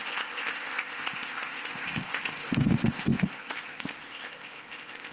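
Concert audience applauding, thinning to scattered individual claps, with a cluster of loud low thumps about two and a half seconds in and one more just after.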